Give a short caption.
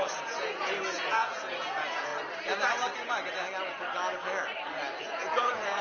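Chatter of several people talking at once in a crowded room, voices overlapping.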